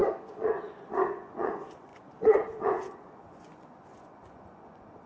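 A St. Bernard barking deeply: a quick run of about seven barks over the first three seconds, a pause, then two more barks near the end.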